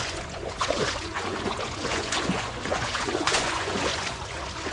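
Shallow muddy water splashing and sloshing in irregular bursts as hands grope through it.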